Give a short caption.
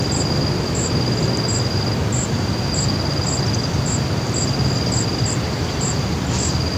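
Insects chirring: a high, steady trill in long repeated phrases broken by short pauses, with a fainter, higher ticking keeping an even beat alongside.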